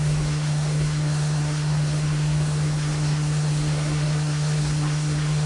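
A steady low hum over an even faint hiss, unchanging throughout; nothing else stands out.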